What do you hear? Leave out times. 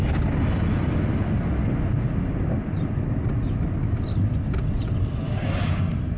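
A car driving along a road: steady engine and road noise.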